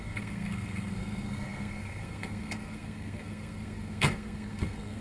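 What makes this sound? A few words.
car engine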